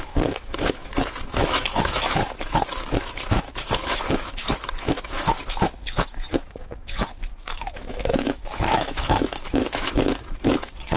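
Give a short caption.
Ice being bitten and crunched between the teeth, close-miked: dense, crisp cracking, with a spoon scraping through crushed ice.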